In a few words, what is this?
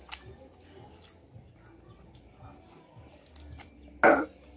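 throat clearing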